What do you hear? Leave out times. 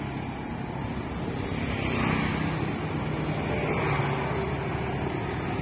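Small motorcycles and scooters riding past at low speed, their engines running, over general street noise.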